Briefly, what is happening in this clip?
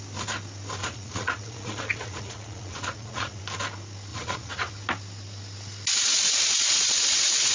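Knife chopping red spinach on a wooden cutting board: light, irregular taps and clicks of the blade on the board.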